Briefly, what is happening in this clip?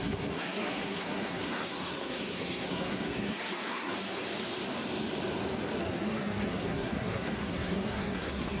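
Freight train cars, autoracks and covered hoppers, rolling steadily past on steel wheels, a continuous heavy rumble and rattle of the passing train with a steady hum running through much of it.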